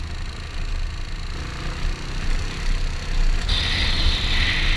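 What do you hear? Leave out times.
Kawasaki KLR dual-sport motorcycle riding a gravel road: the single-cylinder engine runs steadily under a continuous crunching rattle of tyres on loose gravel.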